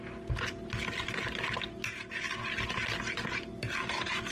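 A fork stirring and scraping through thick, wet banana bread batter in a mixing bowl, with scattered clicks of the fork against the bowl.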